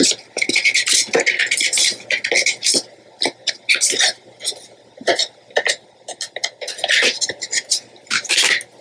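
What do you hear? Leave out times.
Cardstock and patterned paper being handled and rubbed on a cutting mat: intermittent rustles, scrapes and light taps.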